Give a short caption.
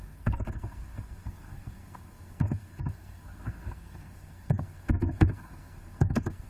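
Computer keyboard keys being pressed slowly and irregularly, sharp clicks singly and in quick clusters of two or three, over a steady low electrical hum.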